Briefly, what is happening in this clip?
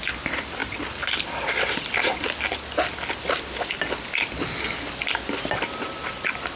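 Close-up chewing of a mouthful of rice and stir-fried bolete mushroom, with wet mouth noises and the light clicks of wooden chopsticks against a porcelain rice bowl.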